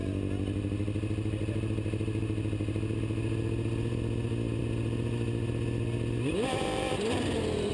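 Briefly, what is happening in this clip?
Formula Student race car's engine heard onboard.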